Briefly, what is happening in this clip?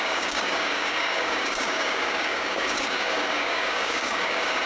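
Automatic aerosol can filling line running.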